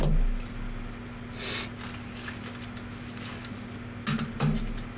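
Trading cards and card holders being handled on a tabletop: a soft thump just after the start, a brief swish a little later, and two sharp clicks in quick succession near the end.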